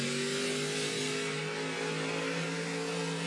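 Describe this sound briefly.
Lifted square-body pickup mud truck's engine revving hard at full throttle as it charges through the mud pit.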